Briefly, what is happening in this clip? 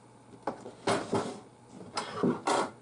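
Cardboard punchboard sheets being handled and laid into a cardboard game box: a string of irregular rustles and flat knocks.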